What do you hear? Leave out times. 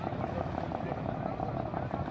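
Several people's voices talking indistinctly in the background over a steady, engine-like low hum.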